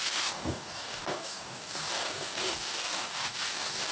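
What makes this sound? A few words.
scraping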